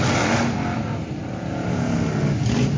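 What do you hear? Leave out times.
A parade of large touring and cruiser motorcycles riding past one after another. Their engines run in a continuous low drone that swells and fades as each bike goes by.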